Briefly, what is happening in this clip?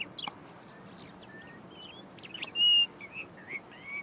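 Eastern clapper lark singing a fast, varied run of short chirps and slurred whistles, mimicking the calls of other birds rather than giving its usual flight-display whistle. A few notes stand out louder, over steady low background noise.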